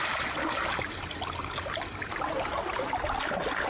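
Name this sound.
water splashing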